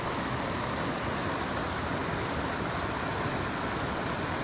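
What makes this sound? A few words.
waterfall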